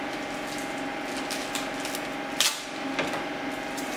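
Steady mechanical hum of a fan or blower running, with a few brief clicks and plastic rustles as small parts and bags are handled, the sharpest a little under two and a half seconds in.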